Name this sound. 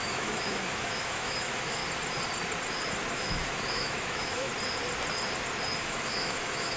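cricket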